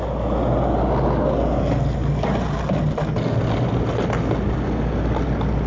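Outdoor ambience on a parking deck: a steady rumble and hiss that swells for a second or two near the start, with a few scattered sharp clicks and clacks.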